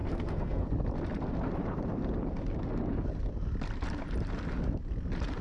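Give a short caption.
Wind rushing over the camera microphone and mountain bike tyres rolling over a dirt trail at speed, with frequent rattles and knocks from the bike over bumps.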